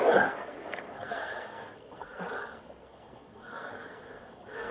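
Canoe paddle strokes in creek water: a soft swish repeating about once a second, with a louder knock at the very start.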